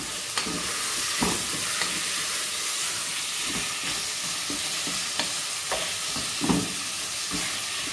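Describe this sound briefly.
Chicken carcass, onion and garlic frying in olive oil in a metal pot, sizzling steadily, while a wooden spoon stirs them and knocks against the pot now and then.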